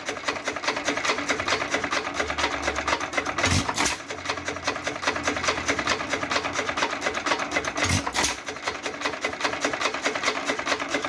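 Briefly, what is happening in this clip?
Vintage Associated Chore Boy single-cylinder hit-and-miss engine running warm and steady.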